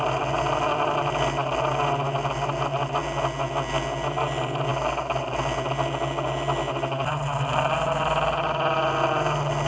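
Yuneec multirotor drone's electric motors and propellers buzzing steadily, picked up by the GoPro it carries. The pitch of the hum steps up about seven seconds in and again near the end as the motor speeds change.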